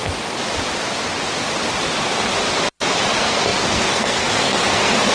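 Steady rush of a mountain waterfall and its stream. It cuts out for an instant about halfway through.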